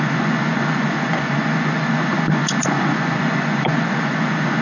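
Computer mouse clicking: a single click about two and a half seconds in, a quick double click right after, then two more single clicks about a second apart, over a steady low hum.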